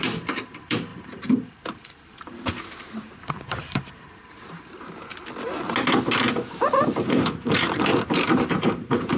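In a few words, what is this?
ratchet wrench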